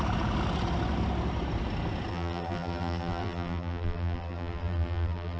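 English Electric V12 diesel of a Class 37 locomotive (97303) rumbling as it pulls away, slowly fading into the distance.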